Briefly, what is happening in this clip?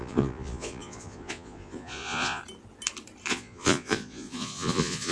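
Hands working a small parcel wrapped in brown paper and tape: paper crinkling, tape tearing and many scattered clicks.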